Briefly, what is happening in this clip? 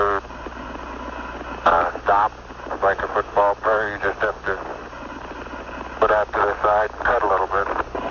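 Apollo 11 air-to-ground radio from the lunar surface.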